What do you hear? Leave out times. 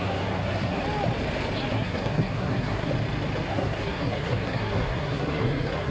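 Several diesel farm tractors running at low speed as they roll past in a slow line, a steady low engine sound, mixed with the voices of a crowd of onlookers.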